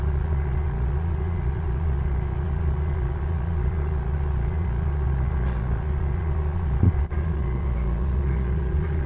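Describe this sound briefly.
Air hissing out of a car tyre's valve stem as the broken valve core is unscrewed with a valve core tool.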